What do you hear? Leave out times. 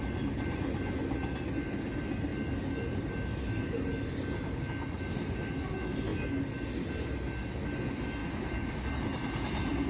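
Union Pacific double-stack container train rolling past at speed, mid-train: a steady rumble of the well cars' wheels on the rails, with a thin steady high-pitched tone over it.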